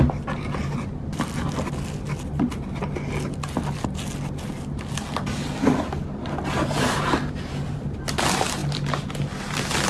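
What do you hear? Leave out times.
Hands packing an order.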